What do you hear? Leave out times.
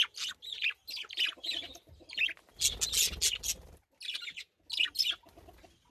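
A group of male budgerigars chattering and warbling in rapid chirps.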